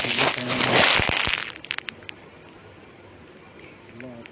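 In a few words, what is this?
soil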